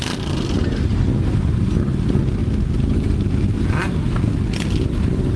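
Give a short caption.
Many motorcycle engines running together at idle, a steady low mechanical sound, with a few short clicks or scrapes over it.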